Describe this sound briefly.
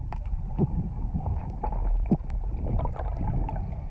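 Muffled underwater rumble of water moving against a camera as a freediver swims through a spring cave, dotted with sharp clicks and knocks.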